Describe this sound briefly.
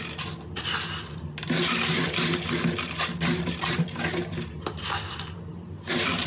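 Rice grains being scattered and swept by hand across a cardboard platform: a run of light clicks, rattles and scrapes, with some knocks from the cardboard being handled.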